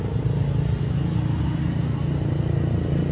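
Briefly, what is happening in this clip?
Steady outdoor background noise: a low hum under an even hiss, like distant traffic or a motor, with faint thin high tones drifting in and out.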